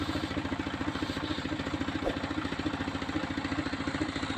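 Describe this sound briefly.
Homemade engine-driven circular sawmill running steadily while its blade rips coconut-wood planks.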